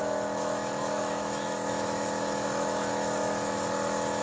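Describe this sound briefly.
Toyota Innova engine running steadily at idle during a carbon-cleaning treatment, with an even, unchanging note.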